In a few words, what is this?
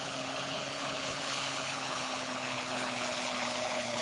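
truck engine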